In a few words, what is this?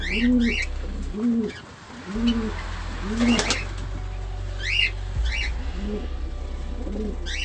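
pigeon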